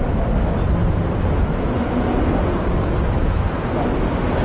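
Steady wind rumble on an action camera's microphone on a moving bicycle, over city street and traffic noise.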